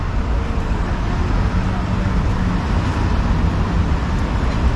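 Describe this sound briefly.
Traffic on a busy city road: cars and buses running past in a steady rumble of engines and tyres.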